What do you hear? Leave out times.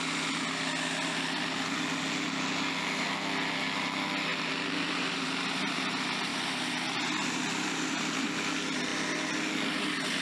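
Pressure washer running steadily while its 15-inch rotary surface cleaner sprays water over concrete, a steady machine drone under a loud water hiss.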